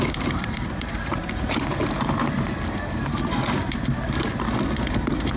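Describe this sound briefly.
Budgerigars pecking and shuffling in a dry mix of seed and crumbled egg food in a plastic box: irregular soft taps, clicks and rustles.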